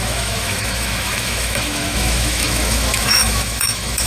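A low steady hum, then a few sharp clinks near the end as a metal spoon knocks against the bowl and pan while minced garlic is tipped into the pan.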